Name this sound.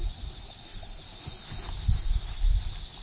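bird nest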